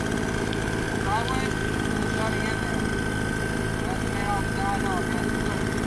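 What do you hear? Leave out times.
A motor running steadily with a low droning hum.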